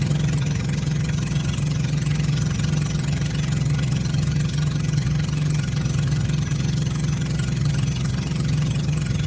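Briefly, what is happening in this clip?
A motorboat's engine running steadily while the boat is underway: a loud, unchanging low drone that holds the same speed throughout.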